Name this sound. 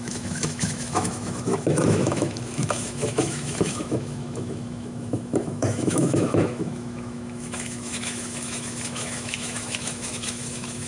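handling noise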